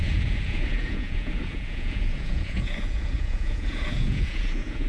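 Wind buffeting a helmet-mounted camera's microphone during a downhill ski run, a steady low rumble, with the hiss of skis sliding over packed snow.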